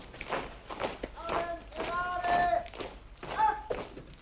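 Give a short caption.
Footsteps and knocks on a hard floor, a string of short separate steps.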